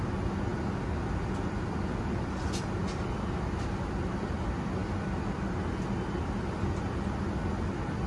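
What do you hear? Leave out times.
Steady cabin noise of an Airbus A380 in cruise: an even rush of airflow and engine noise, strongest in the low range, with a few faint light clicks.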